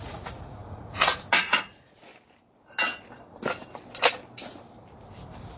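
Metal tools and engine parts clinking and clanking against each other, about six sharp knocks in two quick clusters, during work on an engine hung from a hoist.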